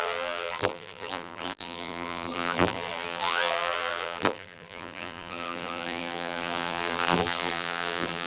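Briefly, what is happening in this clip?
Electric RC trucks' motors whining, rising and falling in pitch as they accelerate, hit jumps and fly, with several sharp knocks as they land on the dirt.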